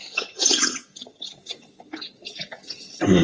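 Close-miked mouth sounds of eating soft yeast pancakes (blini): quiet chewing with small wet clicks and lip smacks, a louder burst about half a second in, and a brief low sound near the end.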